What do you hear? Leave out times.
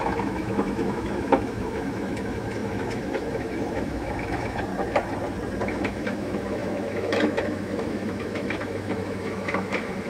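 H0e narrow-gauge model train running: the steady hum of a small electric motor, with irregular clicks from the wheels on the track.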